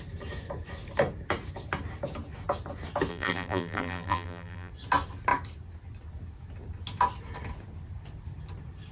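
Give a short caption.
Hand screwdriver turning a screw in a cast iron desk leg.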